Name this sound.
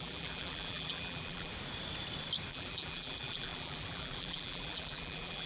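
cricket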